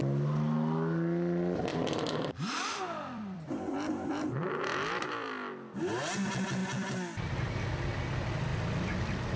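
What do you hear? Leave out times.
Two BMW M4s' twin-turbo straight-six engines revving and accelerating away, one after the other, the engine note climbing again and again with each pull.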